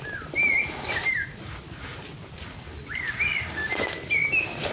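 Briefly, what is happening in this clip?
Boots stepping on dry leaf litter in uneven crunches, the sharpest one late on. Meanwhile a songbird sings two runs of short, rising-and-falling whistled phrases.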